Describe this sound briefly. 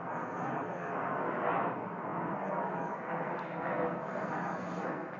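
Steady rumble of distant engine noise that swells and eases a little.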